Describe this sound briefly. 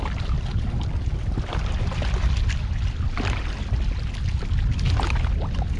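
Wind rumbling on the microphone, with water sloshing around a bamboo raft's poles and scattered light clicks and ticks.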